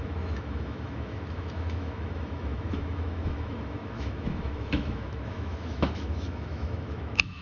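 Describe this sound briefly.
Steel hammer striking the tractor's metal manifold clamped in a bench vise.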